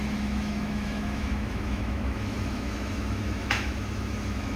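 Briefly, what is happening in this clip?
Steady machine hum with one low, even tone, like a fan or air conditioner running.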